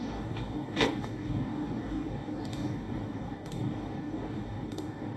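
Room tone: a steady low hum with a faint high whine, and four short clicks, the loudest about a second in.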